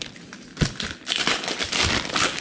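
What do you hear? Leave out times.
Foil baseball card pack wrappers crinkling and tearing as packs are opened and cards handled: a dense run of small sharp crackles and clicks, with a few soft thumps.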